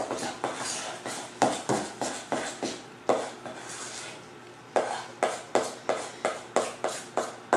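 A utensil stirring pancake batter in a stainless steel bowl, clicking and scraping against the metal in a steady rhythm of about two to three strokes a second, with a brief lull in the middle.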